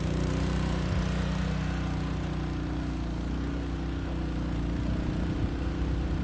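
Small gasoline trash pump engine running steadily under load, pumping pool water to a fire hose, with a steady rushing hiss from the hose spray.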